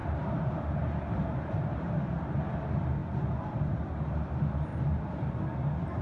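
Steady stadium ambience during play: a low, even rumble with a faint murmur from a sparse crowd, no cheers or whistles standing out.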